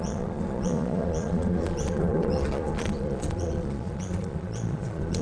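Short high-pitched squeaky chirps repeating about twice a second, with a few sharp light clicks from a USB-C tester and charger cable being handled.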